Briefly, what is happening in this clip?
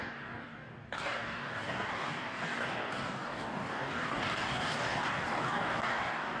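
Ice hockey rink sound.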